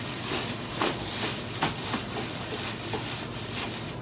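Soft handling sounds: a plastic bag rustling and a few light clicks of plastic as the bag is fitted into the waste box of an automatic litter box.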